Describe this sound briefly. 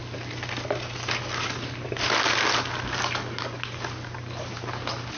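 Paper burrito wrappers crinkling as the burritos are handled, with faint chewing and a few small clicks.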